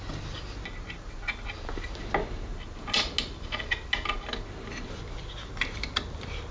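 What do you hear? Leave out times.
Metal parts of a Stanley Bedrock No. 608 hand plane being reassembled with a screwdriver: scattered clicks, taps and short scrapes as the frog screw is turned and the lateral adjustment lever is fitted.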